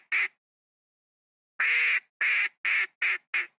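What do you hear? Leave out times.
Mallard-type duck quacking in repeated runs of about six to ten quick quacks.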